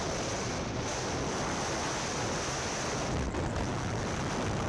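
Steady loud rush of wind over the microphone mixed with the rumble of the California Screamin' steel roller coaster train running at speed along its track.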